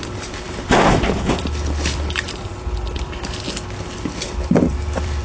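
A cardboard box being opened and handled on a counter: a sharp crack or knock about half a second in and another near the end, with small rustles and ticks of cardboard between them, over a steady low hum.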